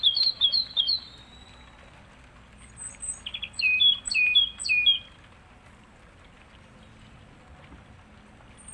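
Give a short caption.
Songbird singing.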